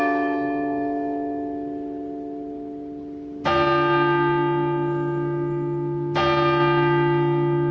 Carillon, Bergues, France - Carillon, Bergues, 3 p.m.
The carillon of the Beffroi in Bergues, scene of the popular movie "Bienvenue chez les Ch'tis", recorded up in the chamber of the carillonneur. Zoom H2.